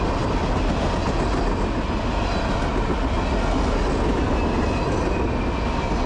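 Long string of empty trash-container freight cars rolling past at speed close by: a loud, steady rumble and rattle of the cars and their wheels on the rails.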